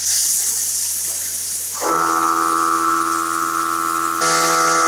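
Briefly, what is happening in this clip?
Gravity-feed air spray gun hissing as it sprays black paint, in several spells joined by abrupt cuts.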